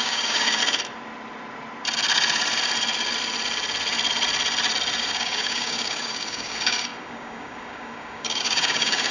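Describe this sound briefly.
Bowl gouge cutting a spinning wood blank on a lathe.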